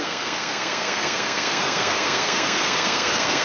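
A steady, even rushing noise with no distinct events, following a brief spoken word at the start.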